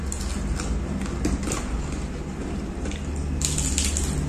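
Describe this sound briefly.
Close mouth sounds of people eating fried fish by hand.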